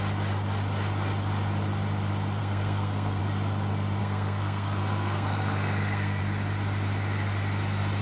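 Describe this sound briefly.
Hot air rework station blowing hot air onto a circuit board to reflow a MOSFET's solder: a steady hiss of air over a low, steady hum.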